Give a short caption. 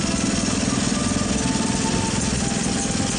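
Small engine of a motorized rail rider running steadily under load as it travels along the track.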